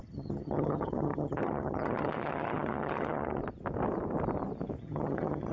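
Wind buffeting the microphone in uneven gusts, loudest around the middle.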